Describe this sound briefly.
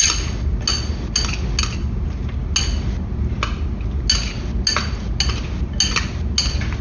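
A utensil clinking against a bowl as cucumber salad is tossed and mixed.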